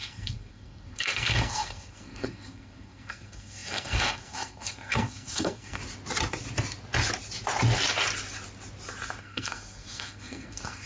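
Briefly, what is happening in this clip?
Thick paper pages of a handmade junk journal being handled and turned: irregular rustling, page flaps and soft taps, with a few sharper, louder page turns.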